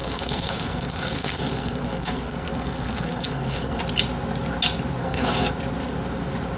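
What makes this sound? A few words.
eating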